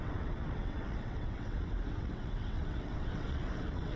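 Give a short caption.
Boeing 787-8's GEnx-1B jet engines at takeoff thrust: a loud, steady roar that slowly fades and grows duller as the airliner rolls away down the runway.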